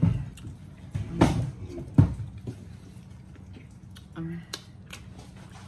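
Eating sounds at a table: mouth and chewing noises with light clicks of a utensil on a dish, and one sharp knock about two seconds in that she asks may be something hitting the floor. A short hummed "mm" comes about midway.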